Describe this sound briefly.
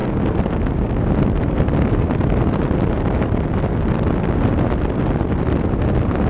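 Steady wind noise rumbling over the camera microphone on a Kawasaki sport motorcycle cruising at highway speed, with the engine and road noise buried under it.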